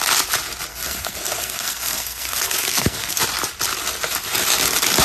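Bubble wrap crinkling and rustling as it is pulled apart by hand, with a few sharper crackles.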